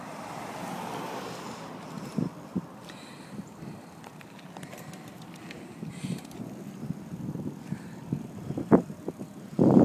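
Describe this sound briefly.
Wind rushing and buffeting on a phone microphone that is moving along a road with a child's bicycle.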